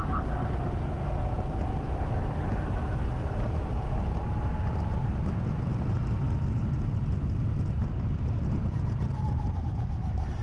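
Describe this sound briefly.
Two-seater go-kart's engine running at speed, its note rising and falling as the throttle comes on and off through the corners, over a steady low rush of wind and track noise.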